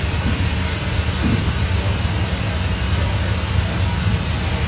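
Steady low rumble with an even hiss over it: the background noise of a parking garage, heard through a phone recording.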